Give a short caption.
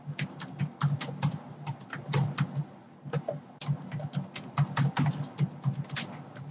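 Typing on a computer keyboard.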